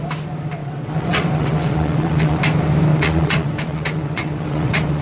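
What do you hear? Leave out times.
Metal spatula knocking and scraping on a flat-top griddle as chopped meat is worked, in irregular sharp clacks, over a steady low hum.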